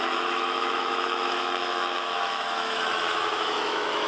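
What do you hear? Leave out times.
Sportcopter Lightning gyrocopter's engine and propeller running in flight.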